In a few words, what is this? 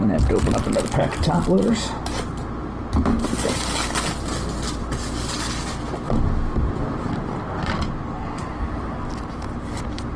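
card pack wrapper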